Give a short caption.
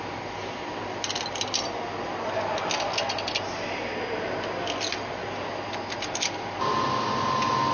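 Sharp metallic clicks and scrapes as a hand tool breaks lattice support structures off a 3D-printed metal part, over a steady low factory hum.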